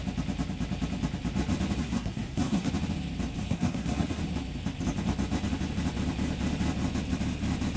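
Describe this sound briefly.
Turbocharged air-cooled VW flat-four racing engine running on methanol, on its first start-up under new Fueltech FT600 engine management.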